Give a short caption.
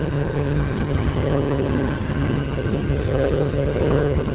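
Fat bike ridden along dirt singletrack: its wide knobby tyres hum and crunch over the trail, with wind rushing on the microphone and the bike rattling.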